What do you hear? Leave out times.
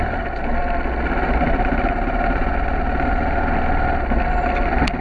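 Motorcycle engine running as the bike rides along.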